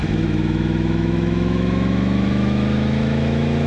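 Yamaha MT-10 motorcycle's crossplane inline-four engine pulling through a gear, its pitch rising steadily for about two and a half seconds and then levelling off.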